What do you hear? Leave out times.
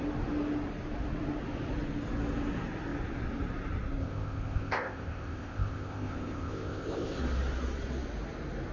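Road traffic heard from a bicycle.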